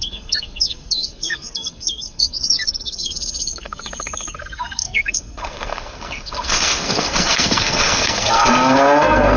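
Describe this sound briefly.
Woodland birdsong: many short, high chirps and a fast trill, over a faint steady high tone.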